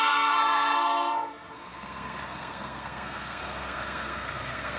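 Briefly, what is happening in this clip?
Locomotive air horn sounding a chord in a long blast, a short blast and another long blast.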